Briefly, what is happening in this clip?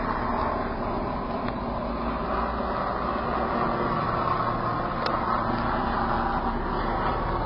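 Helicopter flying overhead.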